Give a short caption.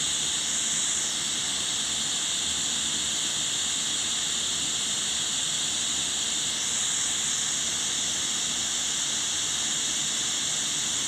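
Vacuum cleaner running with a steady, loud hiss of suction.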